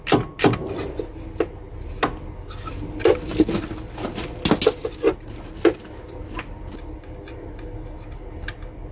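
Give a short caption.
Ratchet wrench clicking in fast runs as the bolts of a replacement starter motor are tightened, stopping and starting.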